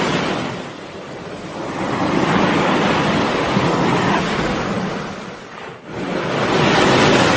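Surf breaking and washing up a pebble beach, surging and falling back in slow swells, loudest near the end.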